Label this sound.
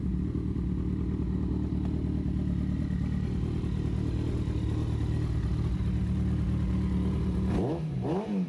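motorcycle engine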